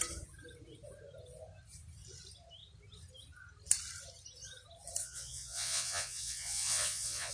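Small birds chirping in the background. A single sharp click comes about three and a half seconds in, and a rustling hiss builds up in the second half.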